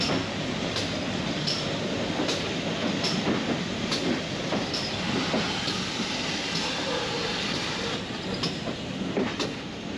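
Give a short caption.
Passenger carriage of a heritage train on the move.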